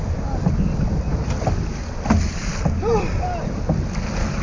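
Choppy surf sloshing and slapping against a kayak hull, with wind rumbling on the action camera's microphone. A short voiced call, a shout, is heard about three seconds in.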